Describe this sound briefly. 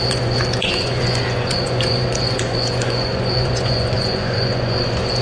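Raw chicken carcass squeezed and worked by hand.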